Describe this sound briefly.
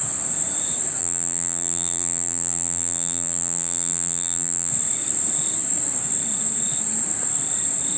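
Insects singing: a steady, high-pitched drone.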